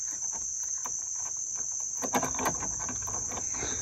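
A steady high-pitched insect chorus, with a few light metallic clinks about two seconds in and again near the end as a small steel chain is hooked onto an S-hook.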